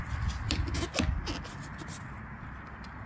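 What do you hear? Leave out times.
Plastic push-in clips being pressed by hand into the mounting holes of a plastic engine acoustic cover: three sharp clicks.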